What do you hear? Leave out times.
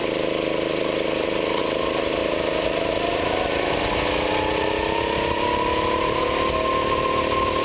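Racing kart engine heard from onboard, running hard.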